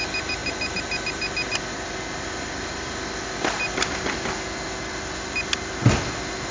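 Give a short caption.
Steady hum of a small quadcopter drone's propellers.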